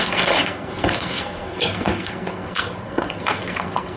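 A thin plastic bag rustles briefly, then come scattered small squelches and clinks as a raw pork steak is pressed and rubbed by hand in marinade paste in a stainless steel bowl.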